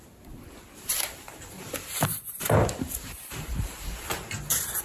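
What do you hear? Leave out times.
Corrugated-cardboard cat scratcher pads being handled and shifted.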